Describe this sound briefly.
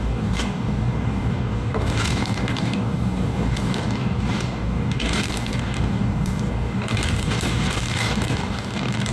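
Plastic zipper storage bag rustling and crinkling in irregular handfuls as gloved hands load marinated pork ribs into it, with a few light knocks against a glass mixing bowl.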